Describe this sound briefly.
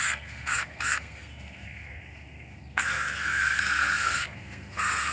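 Garden hose spray nozzle squirting in repeated bursts, the water jet hissing on and off.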